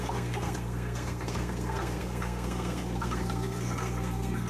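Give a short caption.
Aquarium running: a steady low hum from its pump, with water bubbling and trickling and scattered small pops and ticks.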